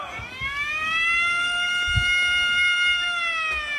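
A teenage boy giving one long, high-pitched call through cupped hands. The call rises at the start, holds steady, then slides down near the end.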